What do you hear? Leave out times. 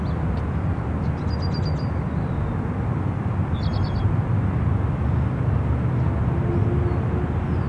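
Steady low rumble of a taxiing Southwest Airlines jetliner's engines, with a few short, high bird chirps scattered through.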